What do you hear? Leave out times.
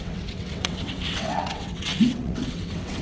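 Handling noise of a stainless steel chain necklace with a stone pendant being turned over in cotton gloves and set down on a paper bag: scattered light clicks and short rustles of glove and paper.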